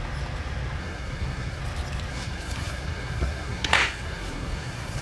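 Eating at a table over a steady low background rumble: faint clicks of chopsticks and dishes while a leafy ssam wrap is put together, then a short, louder rustle of the leaf wrap close to the microphone about four seconds in.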